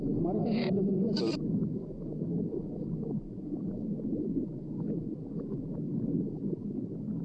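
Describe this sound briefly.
Reversed and remixed fragments of speech forming a continuous garbled murmur, from a necrophonic sound bank used for spirit-communication (ITC) sessions. Short sharp hisses break through now and then.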